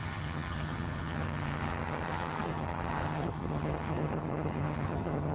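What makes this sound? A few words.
cars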